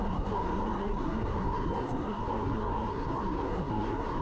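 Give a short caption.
Kinki Sharyo–Kawasaki electric multiple unit of the Tuen Ma line running at speed, heard from inside the car: a steady rumble and rushing noise with a faint hum held at one pitch.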